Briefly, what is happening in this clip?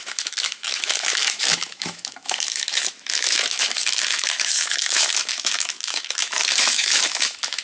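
A silver foil blind-box pouch torn open and crinkled by hand, a long dense crackling that runs for most of the stretch.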